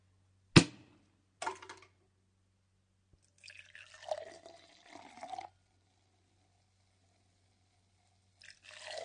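Sparkling wine bottle uncorked with a sharp pop, followed by a short fizzing burst. Then two separate pours of the fizzing wine into glasses, each lasting about two seconds.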